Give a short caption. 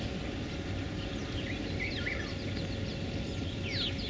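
Small birds chirping and singing in rural morning ambience, many short calls throughout.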